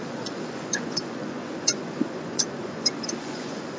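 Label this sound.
clicks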